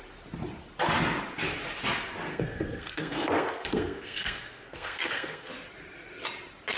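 Handling noises on a plywood panel: a spool of mechanics wire being unrolled, and the wire and a steel ruler laid on the wood. Irregular rustling with scattered knocks, and a sharp click near the end.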